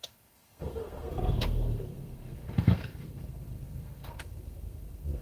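2016 Audi S3's 2.0-litre turbocharged four-cylinder starting about half a second in, swelling briefly and then settling into a faint, steady idle, heard from inside the cabin. A short knock about two and a half seconds in.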